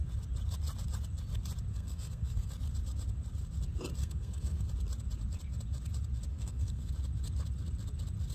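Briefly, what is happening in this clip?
Low rumble of wind on the microphone.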